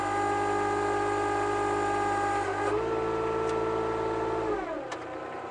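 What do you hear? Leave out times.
Schaeff mini excavator's diesel engine running with its hydraulic pump whining.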